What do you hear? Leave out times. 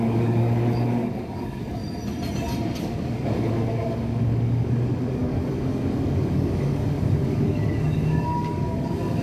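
Trams running past close by on street rails: steel wheels rumbling and rattling over the track, a low motor hum, and a few clicks.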